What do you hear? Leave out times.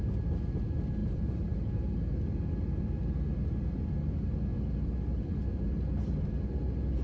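Airbus A320neo's Pratt & Whitney PW1100G geared turbofans at takeoff power during the takeoff roll, heard from a cabin window seat. A loud, steady low rumble of engines and runway.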